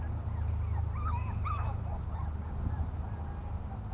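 Cairn terrier puppies giving a few short, squeaky whimpers about a second in, over a steady low rumble.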